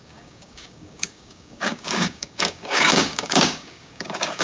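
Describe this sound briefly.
Alligator-clip test leads and wires being handled.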